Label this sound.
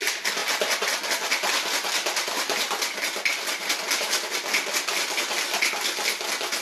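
shaker cup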